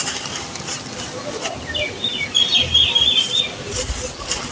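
Dry sand-cement mix being squeezed and crumbled by hand, with grains and small stones falling back onto a loose pile in a run of faint gritty crackles. A bird chirps a quick run of notes around the middle.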